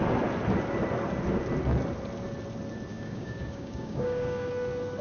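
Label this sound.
thunderstorm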